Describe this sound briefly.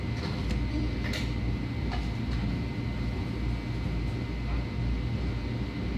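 Long Island Rail Road electric train running, heard from inside a car: a steady low rumble with a few sharp clicks and rattles.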